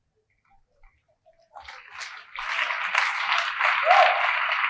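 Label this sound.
noise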